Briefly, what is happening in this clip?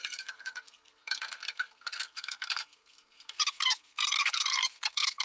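Hand tools working bolts on a steel motorcycle scissor lift as a wheel chock is bolted on: scattered metal clicks and clinks, with several short squeaky runs of tool noise.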